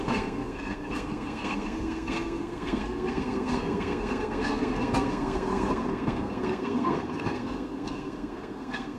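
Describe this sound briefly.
Single-deck electric tram running along the rails past the camera and drawing away, its wheels clicking on the track.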